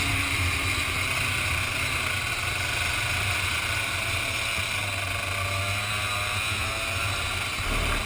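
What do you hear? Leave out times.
Vortex ROK two-stroke kart engine on track.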